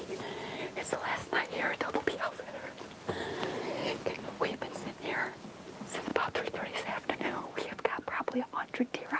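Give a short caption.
A woman whispering.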